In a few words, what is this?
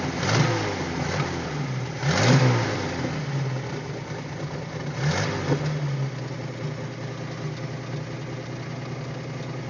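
tractor engine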